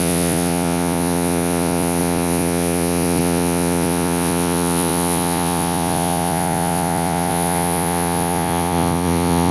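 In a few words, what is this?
welder engine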